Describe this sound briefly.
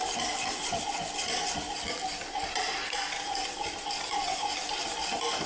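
Wire whisk beating a thin mango-custard batter in a glass bowl, its wires tapping the glass in many quick, uneven clicks.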